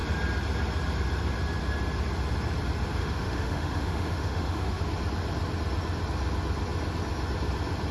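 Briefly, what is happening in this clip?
Intermodal freight train rolling past: a loud, steady, low rumble of cars and wheels on the rails.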